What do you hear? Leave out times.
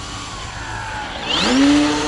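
Electric motor and propeller of a Flex Innovations Mamba 10 RC aerobatic plane whining with the throttle.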